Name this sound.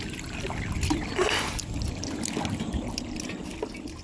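water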